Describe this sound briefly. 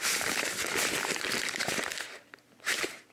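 A crumpled sheet of paper being unfolded and smoothed flat by hand.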